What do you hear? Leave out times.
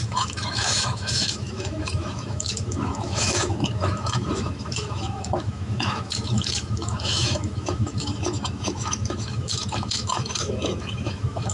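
Close-up eating sounds: wet chewing and lip smacking of rice and curry, with the soft squish of fingers mixing rice and gravy on a steel plate. There are many small sharp clicks, irregularly spaced.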